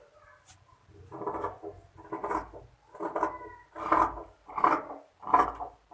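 Tailor's scissors cutting through stacked layers of blouse fabric. There are about seven snips in a steady run, a little over one a second, starting about a second in.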